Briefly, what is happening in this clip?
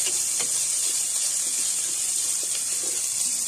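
Ground ginger-garlic paste sizzling in hot ghee in an enamel pot while being stirred with a wooden spatula: a steady high hiss with light scraping taps.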